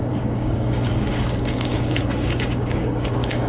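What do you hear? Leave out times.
Scattered light clicks and taps of ingredients and utensils being handled at a pot, over a steady low hum.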